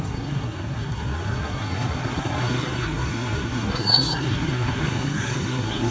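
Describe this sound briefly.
Motor vehicle engines running steadily with street traffic noise, a low even hum.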